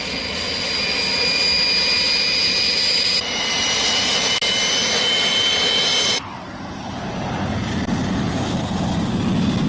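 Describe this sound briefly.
Shenyang F-6 (MiG-19) jet fighters' twin turbojet engines: a high, steady turbine whine over a roar that swells as the jets run along the runway and take off. The sound changes abruptly several times as the shots cut from one jet pass to the next.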